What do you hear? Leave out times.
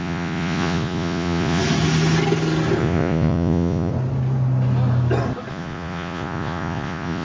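Rally cars passing one after another at speed on a gravel stage, their engines revving hard and dropping back through gear changes.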